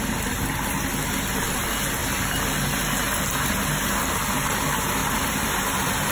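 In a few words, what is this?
frying oil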